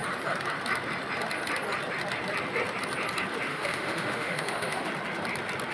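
Model freight train rolling past on the layout track: its cars' small metal wheels run over the rails in a quick, uneven string of light clicks over a steady background hiss.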